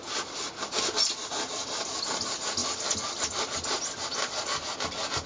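Insulation hand saw cutting through a white foam pipe-insulation section, rapid back-and-forth scraping strokes throughout.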